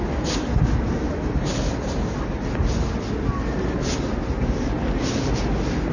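Steady street background noise with soft brushing sounds about once a second, from the steps of someone walking on pavement while filming.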